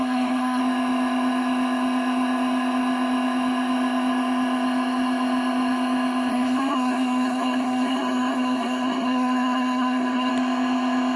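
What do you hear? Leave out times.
Frozen spectrum of a female voice resynthesized as a sustained drone: one strong steady low tone under a dense stack of steady higher tones. The upper tones shift in steps as the frequency-mapping curve is redrawn.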